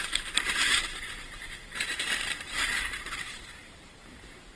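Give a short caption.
Snowboard sliding and turning through powder snow: a swishing hiss that swells and fades with the turns, broken by a few thumps.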